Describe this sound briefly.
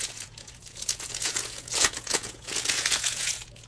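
Plastic trading-card pack wrappers crinkling in irregular bursts as the packs are opened and handled.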